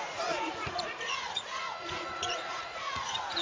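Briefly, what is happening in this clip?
Basketball being dribbled on a hardwood court.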